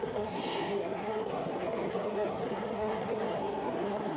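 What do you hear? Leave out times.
Inside a 2002 Blue Bird CS bus under way.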